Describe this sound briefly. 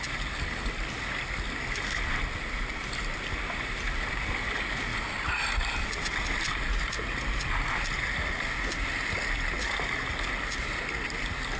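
A kayak paddle splashing and water sloshing against a sit-on-top kayak's hull, over steady wind noise.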